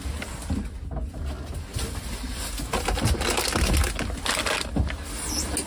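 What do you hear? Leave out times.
Handling noise as a blue plastic cooler is unlatched, opened and unpacked: irregular clicks, knocks and rustling of packages.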